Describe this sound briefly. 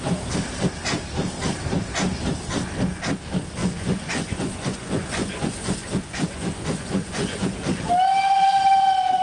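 Steam locomotive running with its exhaust chuffing in a steady rhythm.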